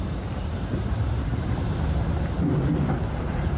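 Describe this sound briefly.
Caterpillar D11R bulldozer's V8 diesel engine running, a heavy steady rumble.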